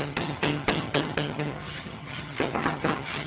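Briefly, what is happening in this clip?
Hands slapping and patting a long log of bread dough on a stainless steel table.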